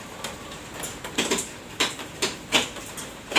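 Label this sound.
glass tapping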